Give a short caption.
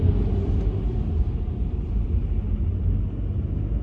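Mark VII GT-300 car wash machinery winding down: a low rumble that fades steadily.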